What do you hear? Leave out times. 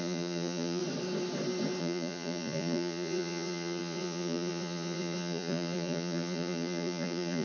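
CNC milling machine's spindle and axis motors running as it engraves lettering into a plate: a steady hum.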